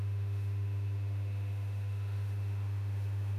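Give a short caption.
Electric meat slicer running: a steady, deep motor hum with a faint high whine above it.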